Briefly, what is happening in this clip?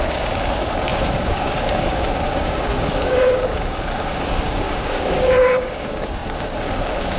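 Steady riding noise from a Spark Cycle Works Bandit electric moped on a wet road at speed: a continuous rush of wind and tyre noise with a humming tone underneath.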